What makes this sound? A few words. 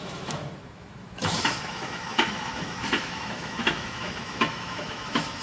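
lathe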